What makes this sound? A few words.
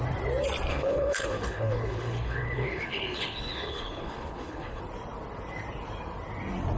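bird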